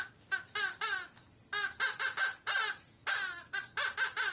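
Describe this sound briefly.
Rapid squawking, parrot-style chatter: a quick string of short, squeaky syllables with brief gaps, as the macaw puppet "reads" the page aloud.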